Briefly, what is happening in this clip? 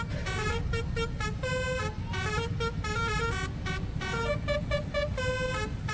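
Basuri (telolet) multi-tone bus horn playing a quick tune of short, changing notes, over the low rumble of the bus's engine.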